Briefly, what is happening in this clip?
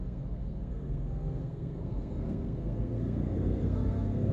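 Steady road and engine rumble inside a car driving at speed on a highway.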